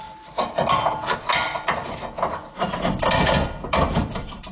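Hand ratchet clicking in quick, uneven strokes as a bolt on the van's front suspension is run in and tightened.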